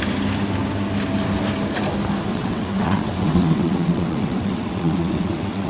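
Hydraulic excavator's diesel engine running steadily under load while it demolishes a brick building, with a couple of sharp cracks of debris, one about two seconds in and one near the end.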